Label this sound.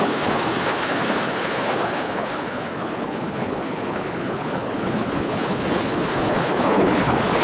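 ocean waves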